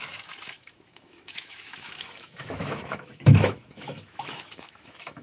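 Water splashing as it is poured from a plastic jerrycan into a plastic basket, then swished by hand, with a single loud thump a little past the middle.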